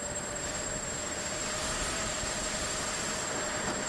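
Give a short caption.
Electric motors of a 250-size FPV racing quadcopter whining, the pitch wavering up and down with throttle, over heavy wind rush. A thin, steady high whistle runs underneath.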